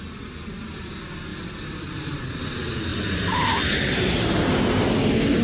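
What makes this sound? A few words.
jet airplane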